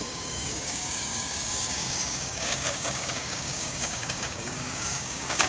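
1/8-scale RC cars running on the track, a steady high-pitched mechanical whir, with a sharp click a little before the end.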